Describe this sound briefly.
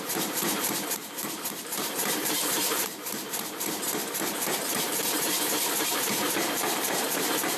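A power hammer's motor hums steadily.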